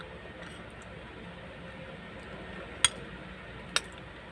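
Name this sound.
spoon and bowl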